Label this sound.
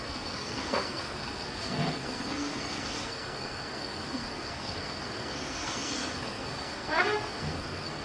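door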